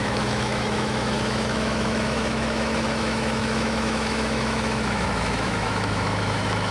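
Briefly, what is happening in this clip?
Vintage farm tractor's engine running at a steady low speed.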